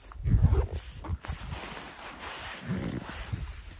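Rustling and handling noises from a jacket and backpack as gear is sorted, in irregular bursts, the louder ones about half a second in and around three seconds.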